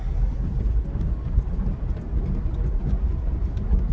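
A vehicle drives slowly over a rocky dirt track, heard from inside the cabin. There is a continuous low rumble of engine and tyres, with gravel crunching and small rattles over it.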